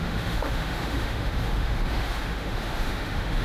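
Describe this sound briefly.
Heavy monsoon rain with wind buffeting the microphone: a loud, steady rushing noise with a deep rumble underneath.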